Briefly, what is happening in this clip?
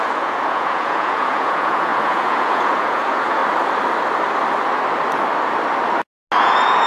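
A steady hiss of road traffic grows slowly louder.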